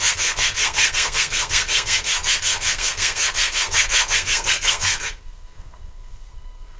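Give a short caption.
A small wooden piece sanded by hand on sandpaper glued to a flat board, rubbed back and forth in quick, even strokes to flatten its uneven glued side.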